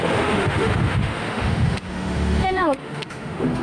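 Wind buffeting the microphone over the wash of surf, with a short falling voice sound about two and a half seconds in and two sharp handling clicks just after.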